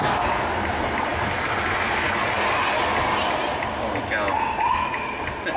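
Busy city street traffic heard from inside a slow-moving car's cabin. A siren tone sounds briefly about five seconds in, with a few sharp clicks or knocks just before the end.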